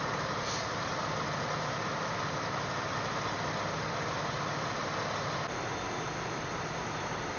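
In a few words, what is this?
fire engine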